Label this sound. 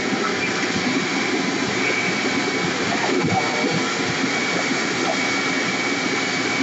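machine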